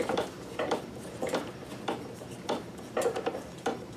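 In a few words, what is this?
screwdriver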